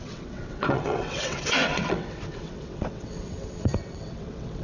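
Handling sounds on the metal body of a coffee roaster: a few scattered light knocks and metallic clinks. The sharpest comes about three and a half seconds in and leaves a short ring.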